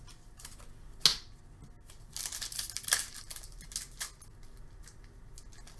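Foil wrapper of a hockey trading-card pack crinkling and tearing as it is opened by hand, in a run of small crackles and clicks with one sharp click about a second in.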